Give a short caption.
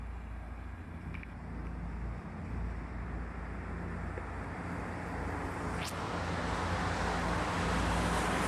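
Steady city traffic noise over a constant low hum.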